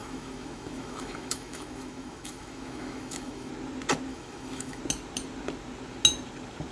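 Metal fork clicking and clinking lightly against a plate while eating, a scatter of short sharp ticks, two of them louder near the end, over a faint steady hum.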